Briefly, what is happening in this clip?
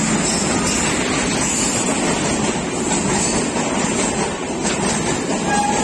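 Express train of LHB coaches hauled by a WCAM-3 electric locomotive running past at speed: a steady loud rumble with the clickety-clack of wheels over rail joints.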